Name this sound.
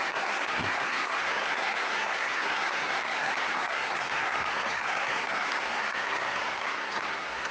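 applause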